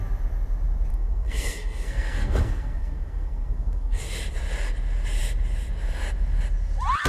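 Heavy gasping breaths of someone running, over a loud low rumbling drone. Near the end a brief warbling sound is heard, and the rumble cuts off abruptly.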